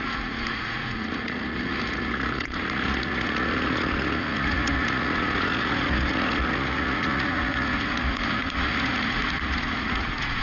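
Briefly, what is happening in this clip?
Quad bike (ATV) engine running under way, its pitch dipping and climbing several times as the throttle is eased and opened, with a few sharp knocks from the ride.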